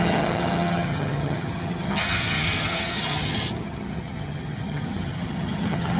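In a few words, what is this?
car engine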